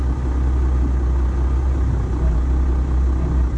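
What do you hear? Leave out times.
Volkswagen Amarok pickup driving slowly off-road with a steady low engine rumble.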